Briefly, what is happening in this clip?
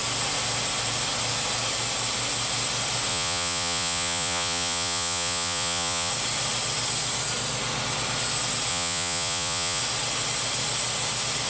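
TimberKing B-20 portable bandsaw mill's engine running steadily, with a single sharp click late on.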